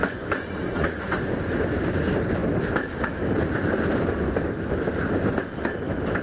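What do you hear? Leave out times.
Passenger train wheels rolling over jointed track, heard from a moving coach: a steady rumble with an irregular clickety-clack of wheels striking rail joints and points.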